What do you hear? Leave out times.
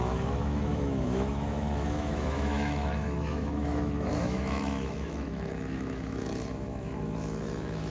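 ATV engines revving hard as they push through a deep mud pit.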